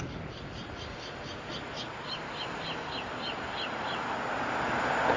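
A bird repeating a short high chirping note about three to four times a second, stopping about four seconds in, over a steady rushing noise that grows louder toward the end.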